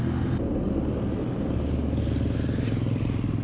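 A motor vehicle engine running steadily close by, with street noise; it cuts off suddenly near the end.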